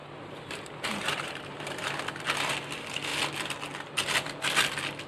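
Butter paper crinkling and rustling as hands press it into a greased metal karahi. The crackle starts about half a second in and grows louder and busier from about three and a half seconds in.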